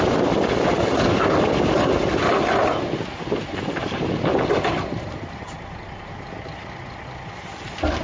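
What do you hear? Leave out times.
Dump truck's diesel engine running while its raised tipper bed empties a load of rocky soil.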